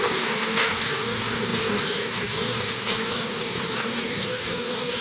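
Honeybees buzzing steadily in an opened nuc hive, a continuous hum from the colony crowded on the frames.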